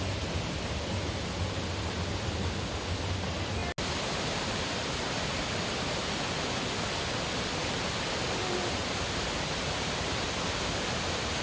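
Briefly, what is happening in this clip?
Steady rush of a creek cascading over boulders.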